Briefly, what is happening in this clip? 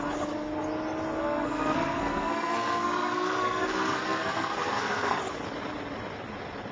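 MK3 Toyota Supra's swapped 2JZ engine at full throttle, heard from inside the cabin.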